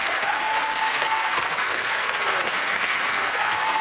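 Studio audience applauding steadily, with two long held calls from voices in the crowd rising over the clapping, one early and one near the end.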